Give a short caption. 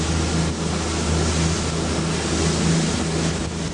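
A boat's engine running with a steady low hum, under wind buffeting the microphone and the wash of sea water. The wind noise swells and eases by turns.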